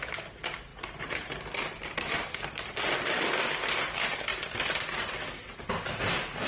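Plastic pepperoni bag crinkling and rustling as it is handled, a dense crackle of many small clicks.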